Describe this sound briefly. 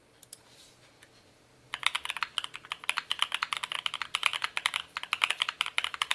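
Fast, continuous typing on a Shelby80 mechanical keyboard with lubed and filmed Nebula switches in an aluminum plate, fully foam-dampened, with CRP Desko R4 keycaps: a dense stream of keystroke clacks with brief pauses now and then.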